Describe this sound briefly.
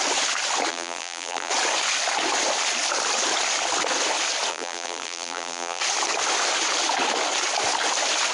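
Muddy rainwater runoff flowing fast down a flooded path: a steady rush of water with many small splashes and gurgles.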